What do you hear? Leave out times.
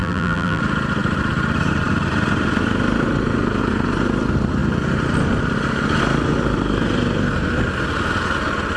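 Motorcycle engine running at low speed as the bike is ridden slowly over a rough, rocky dirt track, under a steady rushing noise.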